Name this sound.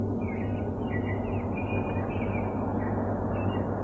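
bird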